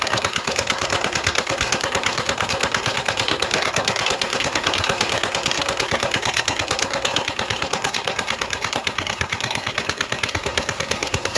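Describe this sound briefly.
Stationary single-cylinder diesel engine of a tubewell running steadily under load, its exhaust giving a rapid, even knocking, while driving the pump by a flat belt. Pumped water rushes from the delivery pipe beneath it.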